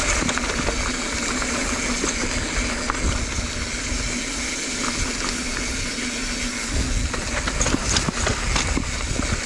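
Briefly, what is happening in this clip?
Wind buffeting the microphone and tyres rumbling over rough dirt during a fast downhill ride.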